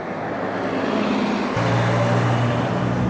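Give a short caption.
City transit bus engine running close by.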